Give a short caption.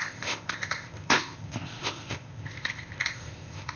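Novelty axe-shaped pizza cutter being pressed and worked through a pepperoni pizza's crust on a metal pizza pan: a run of irregular crunching clicks.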